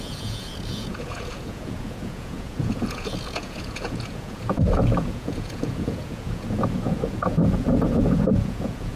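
Irregular knocks and thuds of gear being handled in a plastic fishing kayak, loudest about four and a half seconds in and again near the end.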